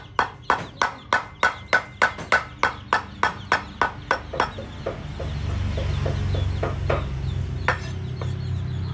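Cleaver chopping grilled fish flesh on a wooden cutting board, about three even strokes a second, stopping about four and a half seconds in. After that a low steady hum and a few soft knocks.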